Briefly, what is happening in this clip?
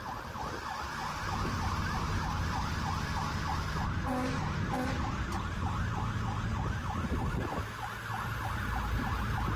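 Fire truck siren sounding in a fast, continuous warble, heard from inside the cab over the low running of the truck's Detroit Diesel Series 60 engine, with a few short, louder tonal blips.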